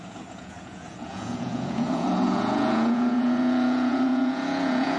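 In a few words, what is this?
race car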